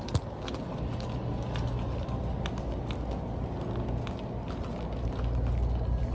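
Steady low room hum inside a large department store, with scattered light clicks and ticks, the sharpest one about half a second in.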